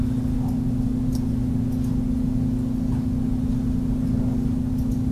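A steady low electrical hum with one fixed tone, with a few faint, sharp clicks scattered through it, as a photo file is clicked and dragged onto the desktop with the mouse.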